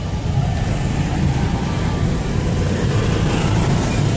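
Busy city street at night: a steady low rumble of road traffic, without any single distinct event.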